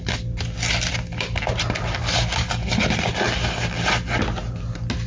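Paper and plastic packaging being handled by hand: rustling, crinkling and a run of small clicks, with a sharp click just before the end.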